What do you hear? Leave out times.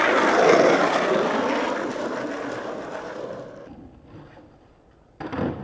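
Skateboard on asphalt.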